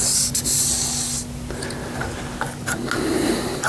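Marker pen drawing along a fibreglass-faced bow limb, marking the line where the limb's width will be cut down: a faint scratchy stroke for about the first second and a half. A few light handling clicks follow near the end.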